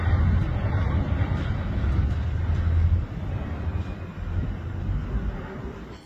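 Beriev Be-200 amphibious water bomber passing low overhead, its twin turbofan engines making a loud, steady rumbling jet noise that eases off about halfway through as it flies away.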